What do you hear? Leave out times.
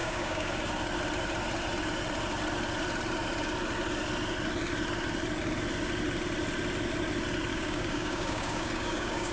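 Air-cooled diesel tractor engine (Deutz D6006) idling steadily while oat seed pours into the spreader hopper with a dense rushing hiss.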